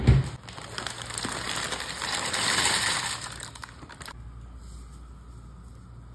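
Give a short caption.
Dry farfalle (bowtie) pasta poured into a pot of water.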